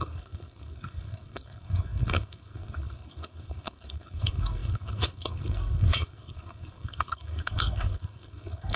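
Close-miked chewing of baked clay pieces: low muffled jaw thumps with a scatter of sharp crunches and clicks, the strongest about one and a half, five and a half, seven and a half and eight and a half seconds in.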